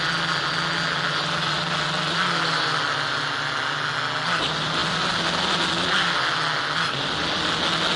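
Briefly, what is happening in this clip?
Electric motors and propellers of an FPV aircraft running continuously, picked up by the onboard camera with airflow hiss.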